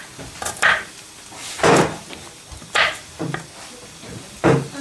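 Kitchen knife chopping garlic cloves on a wooden chopping board: irregular knocks of the blade striking the wood, spaced about half a second to a second apart.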